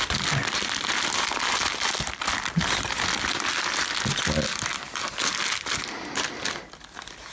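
A stiff, crinkly stuff sack (Hyperlite large pack pod) being crumpled and folded in the hands, a dense crinkling that thins out and fades near the end.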